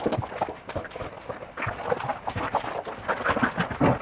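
A border collie's paws and claws hitting the floor in quick, irregular taps and scrabbles as it runs and turns chasing a flirt-pole toy.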